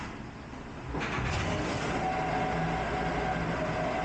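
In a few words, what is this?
dishwasher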